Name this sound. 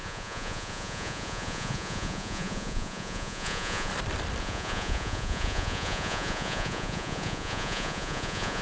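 rain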